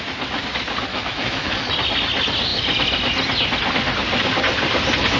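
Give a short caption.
Narrow-gauge Ffestiniog Railway steam locomotive working its train, quick chuffing exhaust beats over a steady hiss, growing gradually louder.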